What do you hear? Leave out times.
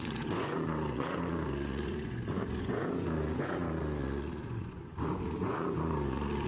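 2020 Dodge Charger Scat Pack's 392 HEMI 6.4-litre V8 revved again and again in quick blips, the pitch rising and falling each time, through a straight-through exhaust with both muffler and resonator deleted.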